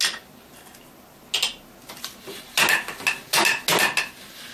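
Wooden clacks and knocks of a jibata, a Japanese ground loom, worked by hand: a single knock near the start, another about one and a half seconds in, then a quick run of louder clacks in the second half as the reed frame is pulled in to beat the weft.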